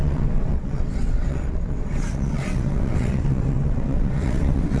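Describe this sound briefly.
Steady low road rumble of a vehicle driving along a busy street, with cars and motorcycles briefly swishing past now and then.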